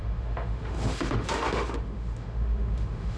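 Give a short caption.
Handling noise as a heavy battery cable is fed under an air compressor's tank: a few sharp knocks and clicks with rustling between them, over a steady low hum.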